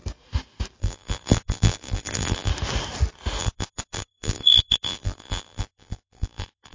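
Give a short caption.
Irregular soft taps and brushing of a finger on a phone touchscreen while drawing, picked up by the phone's own microphone.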